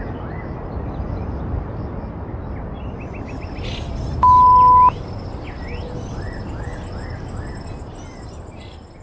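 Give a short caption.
Birds chirping over and over, short rising and falling calls over a steady background hiss of outdoor ambience.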